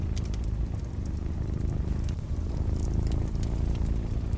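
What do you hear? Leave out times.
Cat purring close up: a steady low rumble. Over it, a wood fire crackles with scattered small pops.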